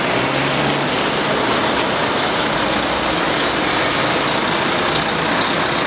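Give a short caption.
Diesel engines of heavy show tractor units, DAF CF and Volvo FH, running as the trucks drive slowly past one after another, with horns tooting.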